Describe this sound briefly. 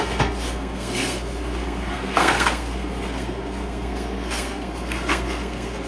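Someone rummaging at a counter for a spoon: scattered light clicks and knocks of utensils and containers being moved.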